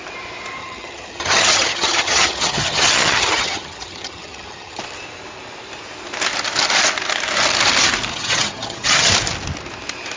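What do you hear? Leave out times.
Thin plastic bag crinkling as it is pulled open and handled, in about five bursts of rustling with short pauses between.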